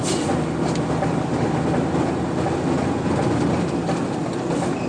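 Lorry engine running with tyre and road noise as it drives along, heard from inside the cab: a steady drone.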